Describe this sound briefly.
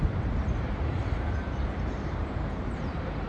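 Outdoor urban ambience.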